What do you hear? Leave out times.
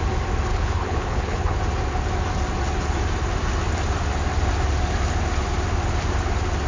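Boat engine running steadily with a deep, unbroken drone, heard from on board.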